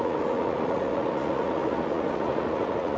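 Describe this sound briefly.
Steady road and tyre drone inside a vehicle's cab while driving at highway speed.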